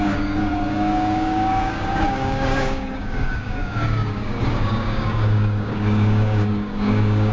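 BMW M2 Competition's twin-turbo straight-six at full throttle on track. Its pitch climbs, drops and falls away through the middle as the car slows, then climbs again near the end.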